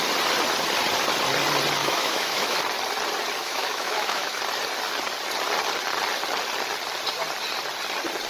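Heavy rain falling, a steady even hiss that cuts off abruptly at the end.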